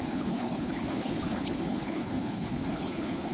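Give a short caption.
Ocean surf washing steadily onto a beach.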